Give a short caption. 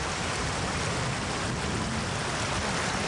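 Floodwater rushing steadily over a road in a shallow, fast sheet.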